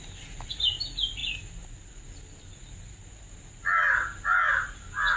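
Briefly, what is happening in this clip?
A crow cawing.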